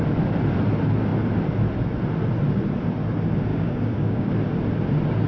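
Hurricane Irma's wind and heavy rain: a steady, deep rushing noise, with the wind buffeting the phone's microphone.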